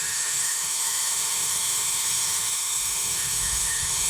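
Makita battery-powered electric chainsaw cutting through a maple limb: a steady high motor whine over the hiss of the chain biting wood, with a low rumble joining about three seconds in.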